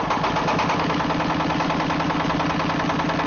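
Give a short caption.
Single-cylinder Jiang Fa diesel engine on a rice-milling machine being started.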